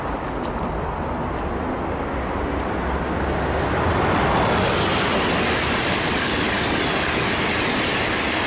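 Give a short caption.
Amtrak Acela Express electric trainset passing at speed: a loud rush of wheels on rail.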